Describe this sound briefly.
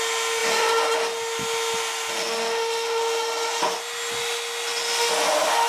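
Dremel rotary tool with a tile bit spinning up and running at a steady high-pitched whine while it drills into a piece of ceramic tile, with rougher grinding several times as the bit bears into the tile. The bit makes slow progress, only just getting a hole started.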